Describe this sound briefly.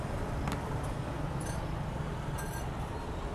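Light metal clinks of a noodle strainer and tongs against ceramic bowls as hủ tiếu bowls are filled, a few separate clicks over a steady low rumble.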